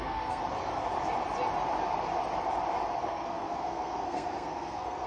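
SMRT C151B metro train's running noise heard from inside the passenger car: a steady rumble of wheels on rail with a hum around the middle of the range, swelling slightly and easing off toward the end, as the train travels at speed between stations.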